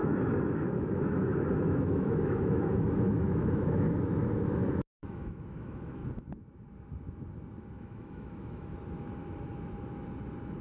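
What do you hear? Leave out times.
Jet airliner engines at takeoff power: a Southwest Boeing 737's twin turbofans grow louder as it rolls and lifts off, with a steady whine over the rumble, and are loudest during the climb-out.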